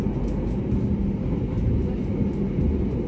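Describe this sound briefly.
Steady rumble of a moving train heard from inside a passenger coach: wheels running on the rails, with a low drone throughout.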